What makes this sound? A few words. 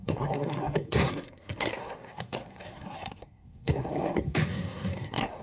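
fingerboard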